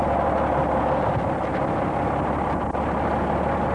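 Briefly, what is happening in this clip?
DAF 2800 truck's diesel engine running steadily at low speed as it hauls a heavy low-loader trailer past.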